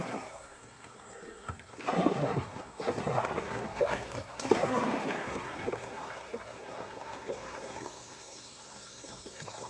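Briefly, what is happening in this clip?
Kayak paddle strokes splashing in a shallow, rippling stretch of river.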